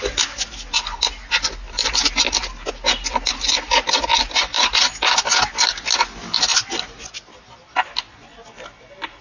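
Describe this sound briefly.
Socket ratchet wrench clicking in quick, uneven runs while tightening bolts on a lawn mower's steel wheel bracket.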